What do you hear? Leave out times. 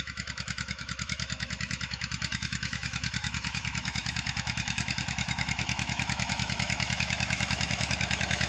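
Massey Ferguson tractor's diesel engine running steadily as the tractor drives toward the listener, growing gradually louder as it comes closer.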